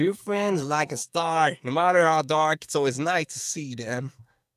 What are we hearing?
Speech > Solo speech
Surfer dude - A true friend is like a star 1
Subject : Recording my friend going by OMAT in his van, for a Surfer like voice pack. Date YMD : 2025 August 06 Location : At Vue de tout albi in a van, Albi 81000 Tarn Occitanie France. Shure SM57 with a A2WS windshield. Weather : Sunny and hot, a little windy. Processing : Trimmed, some gain adjustment, tried not to mess too much with it recording to recording. Done inn Audacity. Some fade in/out if a oneshot. Notes : Tips : Script : A true friend is like a star, no matter how dark it gets out there, they're always there and always nice to see them.
philosophical-bro, August, 2025, Cardioid, In-vehicle, 20s, Dude, English-language, France, mid-20s, Tascam, VA, Mono, Voice-acting, RAW, FR-AV2, SM57, Adult, Surfer, A2WS, Male, Single-mic-mono